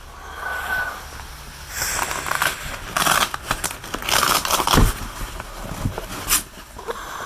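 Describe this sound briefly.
Handling noise from black padded fabric reel cases being rummaged and moved about in a cardboard box: irregular rustling, scraping and crinkling.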